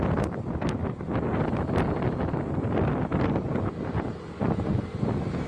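Wind buffeting the microphone of a camera riding on a moving motor scooter: a dense rushing noise that swells and dips, with scattered sharp crackles.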